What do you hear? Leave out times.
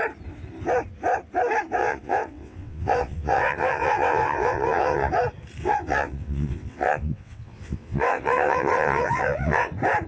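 A pack of street dogs barking at one another in a standoff: rapid, overlapping barks in long loud bouts.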